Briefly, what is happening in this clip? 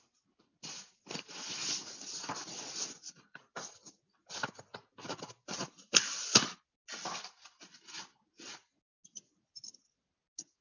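Paper being handled close to the microphone.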